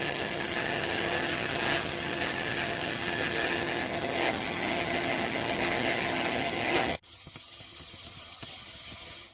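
Horizontal metal-cutting band saw running, its blade cutting through a steel bar with a steady, loud, multi-toned whine. About seven seconds in it gives way to the quieter, even crackling hiss of arc welding.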